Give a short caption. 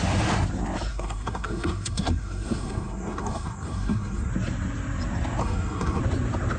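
Scattered clicks and rustling from a ratchet with a 10 mm socket being worked onto the accelerator pedal's top mounting nut.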